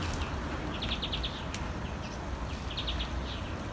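A small bird's short, rapid chirping trill, heard twice, over a steady low outdoor rumble.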